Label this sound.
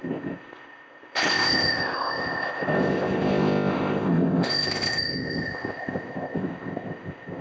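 telephone bell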